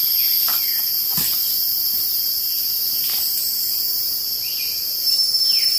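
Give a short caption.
Chorus of rainforest insects: a steady, high-pitched shrill in layers.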